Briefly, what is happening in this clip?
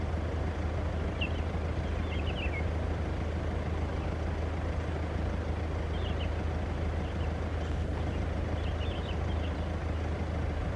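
Distant steady rumble of a Boeing 767-300ER's twin jet engines as the airliner rolls out and slows on the runway after landing. A few faint, short high chirps sound over it.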